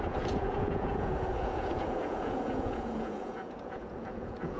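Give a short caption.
Riding an electric bike at about 17 to 20 mph: heavy wind buffeting on the microphone over a steady whine from the electric drive and tyres.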